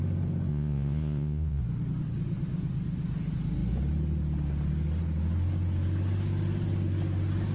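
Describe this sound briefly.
Off-road 4x4's engine pulling along a dirt track, its note falling and climbing again several times as the throttle comes off and on.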